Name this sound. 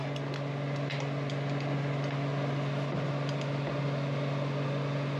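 hand tools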